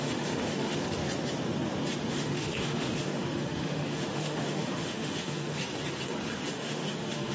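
Large flat paintbrush stroking diluted gouache across paper: a faint, soft brushing with a few light ticks.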